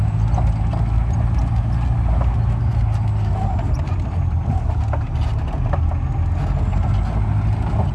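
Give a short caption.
Jeep engine running steadily under load on a rough dirt track, heard from inside the open cab, with a constant low rumble and frequent small rattles.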